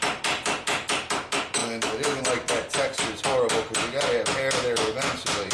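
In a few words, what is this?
hammer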